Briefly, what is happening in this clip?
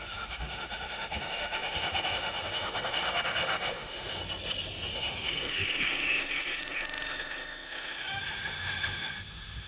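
Sound of an LGB Stainz garden-railway steam locomotive with an Uhlenbrock sound decoder, growing louder as it approaches with its train.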